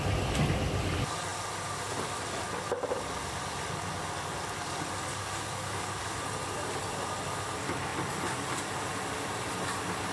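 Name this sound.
deep frying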